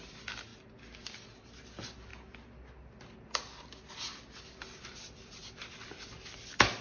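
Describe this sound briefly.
Hands unwrapping a fabric cover from a clear plastic sleeve: soft crinkling and rubbing of plastic and cloth.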